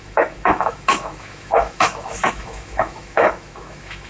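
Wooden spatula scraping and knocking against a nonstick frying pan while stirring vegetables: short, sharp strokes at an uneven pace, about two a second.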